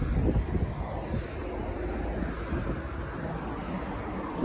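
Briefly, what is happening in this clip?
Road traffic, cars going by on the road alongside, over wind rumbling and buffeting on the microphone in uneven gusts.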